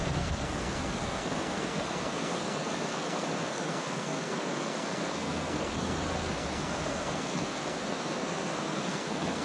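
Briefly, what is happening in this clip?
Truckee River water rushing over boulders in shallow rapids: a steady, even whitewater rush that holds at one level throughout.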